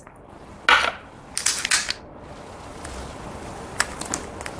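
A plastic lipstick case being opened by hand. There is a click, then a short scraping slide as the clear cap is pulled off, two sharp plastic clicks, and a few faint ticks later on.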